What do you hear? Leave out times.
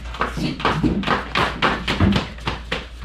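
Quick run of thuds and taps from hands striking the top panel of an IKEA KALLAX shelf unit, knocking it down onto its dowels.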